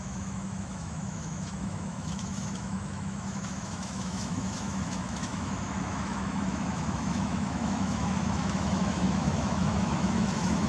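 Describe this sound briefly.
A motor vehicle engine running nearby over steady road-traffic noise, its low hum swelling and fading in loudness.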